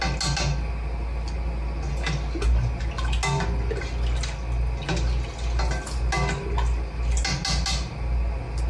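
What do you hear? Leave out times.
A metal spoon scooping chicken and liquid in a stainless steel stockpot.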